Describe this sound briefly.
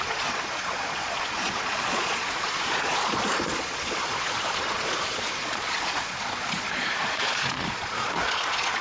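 Steady outdoor hiss with scattered knocks, clicks and scrapes as plastic kayaks are handled on a rocky shore.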